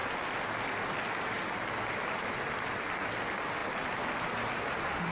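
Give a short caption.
Large theatre audience applauding, a dense, steady clapping that holds at the same level throughout.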